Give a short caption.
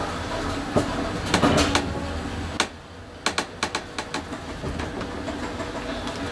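Traction elevator heard from inside the car: a series of clunks and knocks.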